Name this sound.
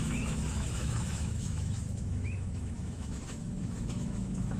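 duck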